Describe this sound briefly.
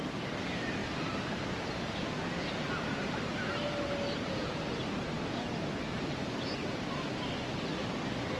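Outdoor park ambience: a steady, even rushing noise with faint distant voices and short high chirps over it.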